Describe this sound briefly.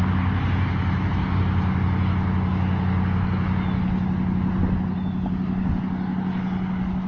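A motor vehicle's engine running as a steady low hum.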